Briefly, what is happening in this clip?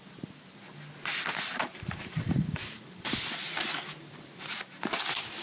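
Paper sheets of stickers and drawings handled and shifted by hand.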